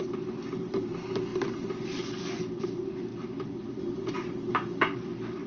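Light handling noises over a steady low hum: a short papery rustle about halfway through, a few faint taps, and two small clicks close together near the end, from fingers handling a paper cutout on a pack of gum.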